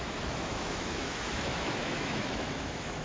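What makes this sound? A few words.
waves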